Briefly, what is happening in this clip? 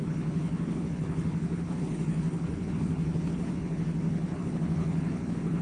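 A machine running with a steady low drone, like an engine.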